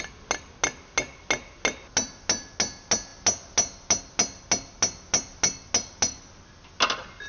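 Hammer tapping steadily on a steel bolt threaded into a stuck pump impeller, about twenty sharp metallic taps at about three a second, the vibration meant to walk the impeller off its shaft. The taps stop about five and a half seconds in, followed by one louder metallic clank with a brief ringing tone and a faint knock near the end.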